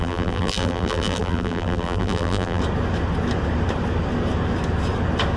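Fluting pliers crimping the flange of an aluminium wing rib, with one sharp click about a second in, then light clicks and ticks of the rib being pressed and rocked on a flat aluminium plate to check that it lies flat. A steady low hum underneath.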